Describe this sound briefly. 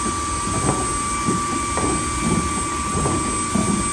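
MOOSOO U19 cordless vacuum's brushless motor running steadily with a high whine, while its brush attachment scuffs along window blind slats.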